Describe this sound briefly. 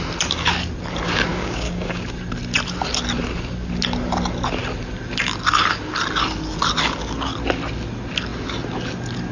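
Crunching and chewing shaved ice made from frozen sparkling water, a mouthful at a time, with irregular sharp crunches.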